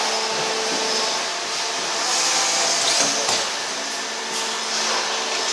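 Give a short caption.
Injection moulding machine running in a factory.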